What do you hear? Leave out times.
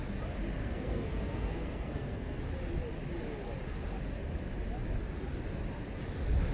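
Beach ambience.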